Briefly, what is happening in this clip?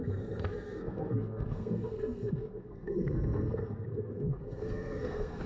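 Scuba diver breathing through a regulator, heard underwater.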